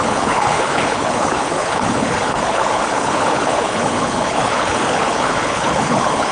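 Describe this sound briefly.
Steady rushing outdoor background noise.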